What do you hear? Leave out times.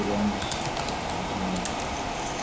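Typing on a computer keyboard: scattered, faint key clicks, with faint speech coming through the call audio in the background.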